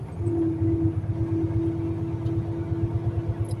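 Truck's diesel engine running, heard inside the cab as the truck rolls slowly, with a steady whine that sets in about half a second in.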